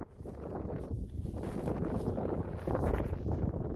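Wind buffeting the microphone in uneven gusts, heaviest in the low end, starting just after a brief silence.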